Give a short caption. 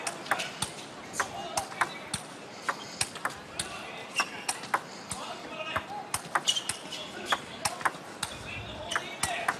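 A long table tennis rally.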